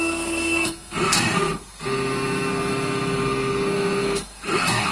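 Stepper motors of a homebrew CNC router homing the X and Y axes, driving toward the limit switches. A steady whine cuts out just before a second in. A short move follows whose pitch rises and falls. Then comes a steady run of about two and a half seconds, and a second short rising-and-falling move at the end.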